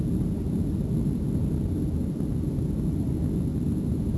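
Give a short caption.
Boeing 737's CFM56 turbofan engines at high thrust, heard from inside the cabin through lift-off and the initial climb: a loud, steady low rumble.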